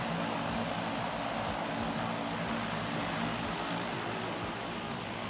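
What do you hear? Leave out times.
Twin Pratt & Whitney PT6A turboprop engines of a de Havilland Canada DHC-6 Twin Otter floatplane running with propellers turning as it taxis on the water. The noise is loud and steady throughout.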